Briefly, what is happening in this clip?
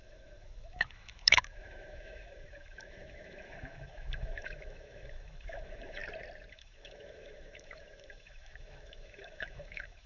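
Muffled water movement heard underwater, an uneven sloshing wash with low rumble.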